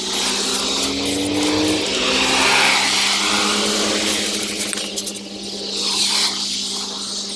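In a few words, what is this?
spray can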